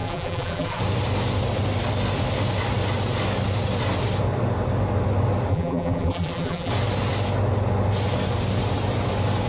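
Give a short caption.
Compressed-air paint spray gun hissing as it sprays paint, the trigger let off a few times.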